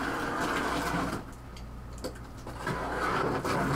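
Cardboard case being cut and opened by hand: a faint scraping hiss for about the first second, like a blade slitting packing tape, then quiet, then light rustling and small knocks of the cardboard being handled near the end.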